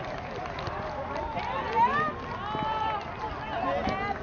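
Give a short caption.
Several voices shouting and calling out at once from players and people on the sidelines of a soccer match, overlapping so that no words are clear.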